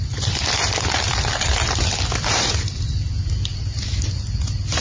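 Dry leaf litter crackling and rustling as it is handled, a run of small crackles for the first two and a half seconds with one louder crunch, then mostly quiet with a few ticks.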